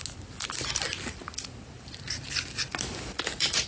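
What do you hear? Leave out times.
Small zip-lock plastic bags of soft clay being handled, crinkled and pulled open, in irregular bursts of crackling plastic rustle.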